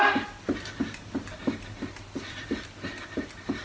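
Footfalls of trainers jogging on the spot on a carpeted floor, short soft thuds at about three a second.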